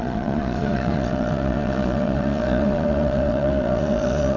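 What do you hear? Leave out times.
Alstom IGBT traction inverter of an Incheon Metro Line 1 train, heard from inside the car as the train pulls out of a station.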